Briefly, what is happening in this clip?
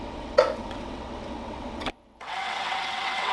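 A run of clicks and knocks.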